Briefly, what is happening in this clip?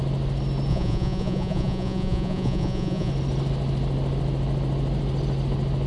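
Robinson R44 Raven II helicopter's six-cylinder Lycoming engine and rotors running steadily: an unbroken drone with a strong low hum.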